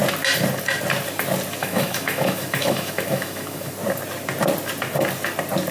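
Cheese being grated by hand on a grater: a run of short strokes, a few a second, unevenly spaced.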